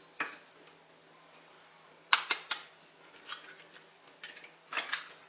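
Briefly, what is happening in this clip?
Two eggs being cracked on the rim of a mixing bowl and broken open.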